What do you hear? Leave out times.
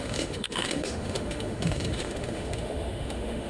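Metal climbing hardware on a tree climber's harness clinking, with twigs snapping and scraping close to the head-mounted camera as the climber moves through the branches, many short sharp clicks over a steady low rumble.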